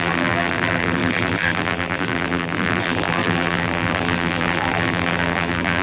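Worm-shaped kiddie roller coaster train running along its steel track close overhead: a steady rattle of wheels on rails.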